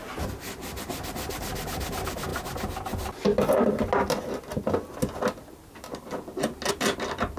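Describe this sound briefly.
A cloth pad rubbing back and forth over a glued crack in a cello's wooden rib, wiping away the squeezed-out glue, in quick strokes that grow louder.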